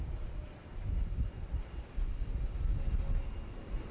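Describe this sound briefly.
Jet airliner engines passing: a steady rush of noise over a heavy low rumble that swells and fades several times, with a faint whine that slowly drops in pitch.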